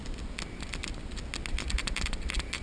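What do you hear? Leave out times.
Mountain bike rolling along a dirt trail: a continuous patter of small clicks and rattles from the tyres and bike over the ground, with a low wind rumble on the microphone.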